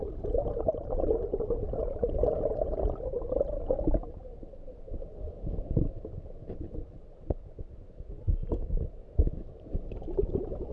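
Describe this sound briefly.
Muffled underwater rumble and gurgling of pool water picked up by a submerged camera.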